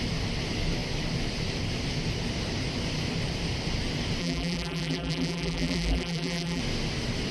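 Steady chorus of cicadas, a continuous high-pitched drone, over a constant low rumble.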